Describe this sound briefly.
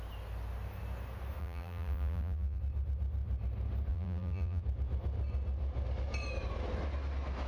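Freight train led by two Canadian Pacific diesel locomotives passing close by.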